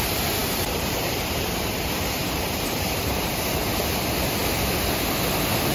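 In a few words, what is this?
waterfall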